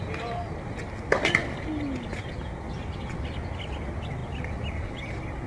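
A quick cluster of two or three sharp tennis-ball knocks on a hard court about a second in, over a steady low outdoor rumble.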